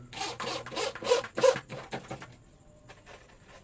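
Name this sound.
cordless drill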